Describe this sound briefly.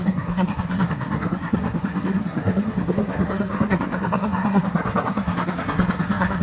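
Steam locomotive hauling a train of coaches, working steadily and growing louder as it approaches.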